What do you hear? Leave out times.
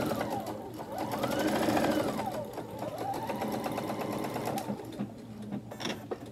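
Electric sewing machine stitching a seam.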